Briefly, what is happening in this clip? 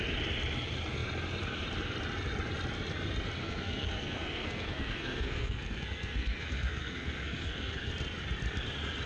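Steady rumble and clatter of an HO-scale model train rolling on its track, heard from a small camera riding on board one of the cars.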